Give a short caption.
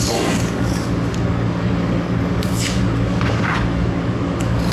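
Hands handling and pressing materials onto a drone frame: a few short scraping rubs.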